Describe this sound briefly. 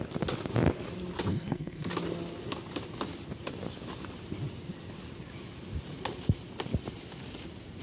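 Steady high-pitched chirring of crickets or similar insects, with scattered sharp snaps and rustles as leafy stalks are broken off by hand.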